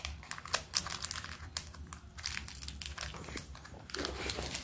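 Foil wrapper of a Pokémon trading card booster pack crinkling faintly and irregularly in a child's hands as it is handled and opened.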